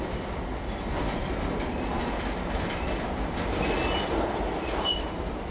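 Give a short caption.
A freight train of tank wagons rolling past at close range: steel wheels running on the rails with scattered knocks and clunks.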